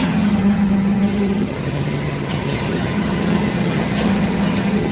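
Programmable pattern sewing machine's X-Y feed motors whining in a steady tone as the work clamp is jogged by the direction keys: once for the first second and a half or so, then again from about three seconds to five, over a steady electrical hum.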